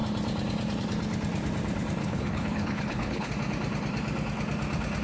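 A small engine running steadily nearby: a continuous low hum with a fast, even pulse that does not change.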